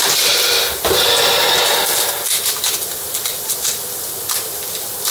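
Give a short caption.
Epson XP-605 inkjet printer's mechanism working through a cancelled print job.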